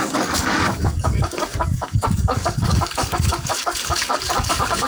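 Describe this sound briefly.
A flock of Kuroiler chickens clucking, with many short calls overlapping throughout.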